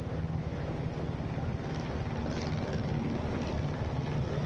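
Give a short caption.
Road vehicle driving steadily, its engine running and tyres and road noise forming a constant low rumble, with a few brief faint higher sounds from the traffic around.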